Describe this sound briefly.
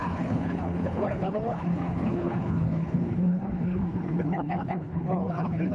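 Small motor scooter engine running with a steady low drone, over the chatter of a street crowd.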